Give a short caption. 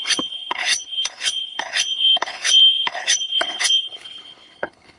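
Steel blade scraped in about a dozen quick strokes, with a high metallic ring held under them. Two sharp knocks follow as the axe is set down against the wooden stump.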